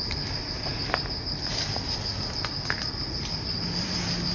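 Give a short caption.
Insects trilling in a steady, high, slightly pulsing chorus that runs without a break, with a few faint clicks along the way.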